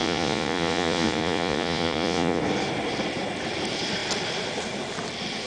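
Woodgas stove burning hard: a steady roar of wood gas flaring out from under the kettle, easing a little toward the end.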